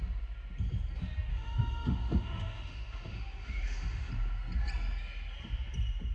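Dodgeball game in a large sports hall: a run of dull thuds from balls hitting the floor and players, over players' shouts and calls.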